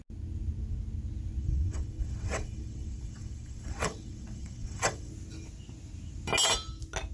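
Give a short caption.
Handling of a tape measure and a cordless circular saw on a pine board while measuring for a cut.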